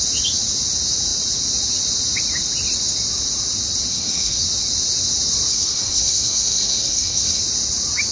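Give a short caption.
Steady, high-pitched insect chorus, the loudest sound throughout, with short bird chirps scattered over it.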